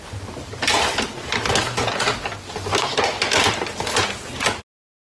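Metal measuring cup tapping and scraping against a stainless steel mixing bowl as flour is knocked out of it: a run of irregular light clicks and taps that cuts off suddenly near the end.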